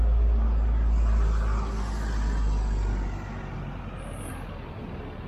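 Street traffic with a vehicle passing. A loud, deep rumble cuts in suddenly at the start and drops away about three and a half seconds in.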